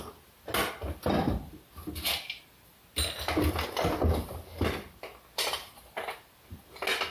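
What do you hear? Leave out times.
Metal hand tools clinking and clanking against metal as bolts are worked on a tractor: irregular knocks and rattles with a few short ringing clinks.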